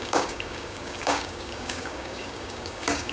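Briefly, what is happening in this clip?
Close-miked eating.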